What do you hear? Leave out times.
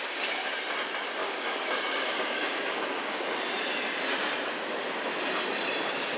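Freight cars of a passing mixed freight train (tank cars, boxcars, covered hoppers) rolling by close at hand: a steady rolling noise of steel wheels on the rails with repeated clicks as the wheels cross rail joints.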